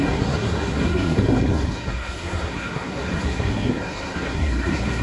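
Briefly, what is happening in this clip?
Union Pacific mixed freight train's cars rolling past a grade crossing, wheels rumbling and clattering steadily on the rails.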